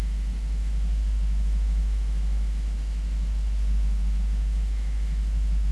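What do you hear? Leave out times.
Small outboard motor running steadily at low trolling speed: an even, low drone.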